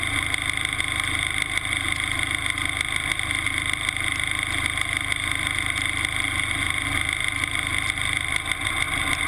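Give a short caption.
Timberjack 201 skidder's engine idling steadily, heard close up from a camera mounted on the machine.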